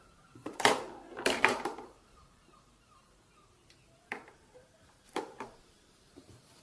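Balls on a toy tabletop pool table being knocked by a cat's paw: a quick run of loud clacks and knocks about a half to one and a half seconds in, then a few single knocks later.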